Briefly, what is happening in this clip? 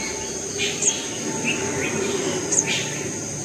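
Steady high-pitched insect drone, like crickets.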